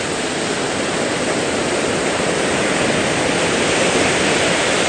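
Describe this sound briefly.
Pacific Ocean waves breaking and washing over a rocky shore, swelling and easing in turn.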